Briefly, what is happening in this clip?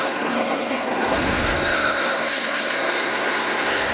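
Bandsaw running and cutting a wooden spoon blank: a steady motor hum under the hiss of the blade in the wood, with faint whistling tones from the blade.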